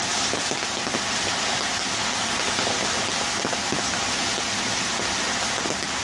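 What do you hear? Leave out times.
Steady rain falling, with scattered sharp ticks of drops.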